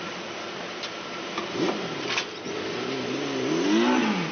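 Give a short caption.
A motor vehicle engine revving nearby, its pitch rising and falling a few times before fading out, preceded by a few sharp clicks.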